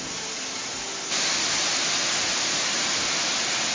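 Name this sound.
waterfall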